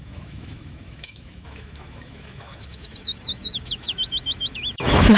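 A small bird chirping a fast run of high, sweeping notes, starting about halfway through, over quiet outdoor background. Near the end comes a short, loud burst of noise.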